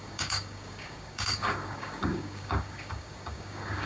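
Several faint clicks on a computer keyboard, some in quick pairs, as the on-screen view is zoomed in.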